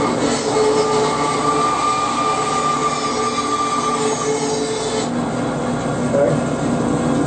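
Bandsaw cutting through a glued-up pine and mahogany inlay block to take off the excess plug: a steady hiss of the blade in the wood with a held whine. The cut ends about five seconds in and the saw keeps running, with one brief sharp sound a little later.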